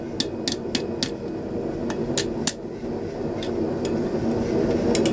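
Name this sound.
hammer on anvil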